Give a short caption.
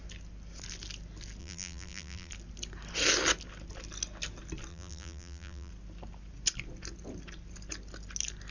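A person eating rice and curry by hand close to the microphone: chewing and mouth sounds with small clicks, and a few short, louder sounds spaced through.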